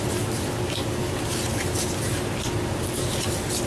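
Vintage cardstock game cards being handled against a wooden table: scattered light clicks and crackles as the cards are picked up and sorted in the hand, with two sharper snaps about one and two and a half seconds in, over a faint steady hum.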